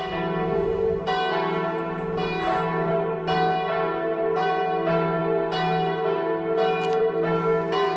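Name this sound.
church bell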